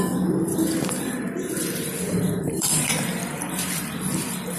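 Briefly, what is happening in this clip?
A metal spoon clinking against a glass bowl while stirring dry red flattened rice with cardamom powder: a few scattered clinks.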